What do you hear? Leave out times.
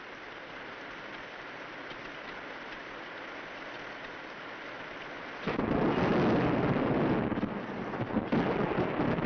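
Heavy rain falling steadily.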